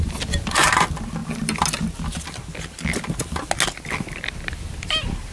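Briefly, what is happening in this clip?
Hands rummaging through a pile of cat harnesses, cords and toys: rustling, clicks and light clatter.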